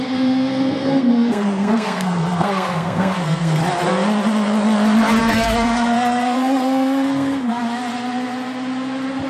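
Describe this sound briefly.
Rally car engines driven hard as cars pass one after another, the note climbing and dropping sharply through gearshifts and lifts. There are a few brief sharp bursts along the way.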